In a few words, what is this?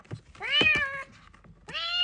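cat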